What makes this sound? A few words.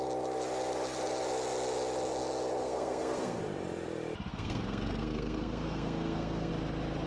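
sawmill engine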